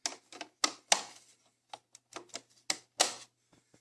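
Plastic toy parts being handled: an irregular run of sharp clicks and taps, about fifteen in four seconds, from a Playmobil refuse truck's hard plastic pieces being pressed and fitted together.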